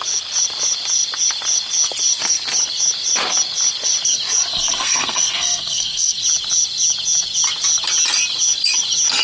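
Crickets chirping steadily, a high pulsing at about five pulses a second, with scattered light clicks and knocks that are loudest about eight to nine seconds in.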